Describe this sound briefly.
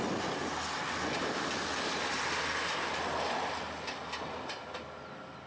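Class 101 diesel multiple unit passing by on the line.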